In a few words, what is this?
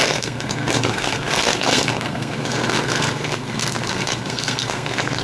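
rustling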